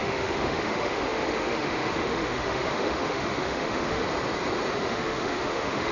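Steady rush of fast-flowing floodwater pouring across a flooded field.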